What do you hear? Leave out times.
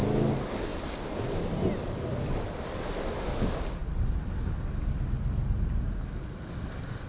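Powerboat engines running under surf crashing against the hull, with wind buffeting the microphone. The mix is loud and steady throughout.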